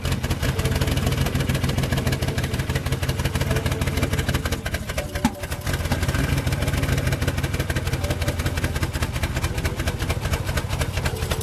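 Ford 4.6-litre dual-overhead-cam V8 idling just above 500 RPM on new spark plugs, a steady run of rapid exhaust pulses. There is no knock, and the exhaust is the only noise the motor makes. A short click and dip in loudness come about five and a half seconds in.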